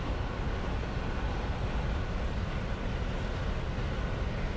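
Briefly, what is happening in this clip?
Steady low rumbling outdoor noise.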